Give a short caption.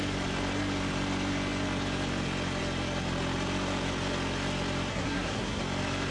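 ATV or side-by-side engine running steadily while riding over sand dunes.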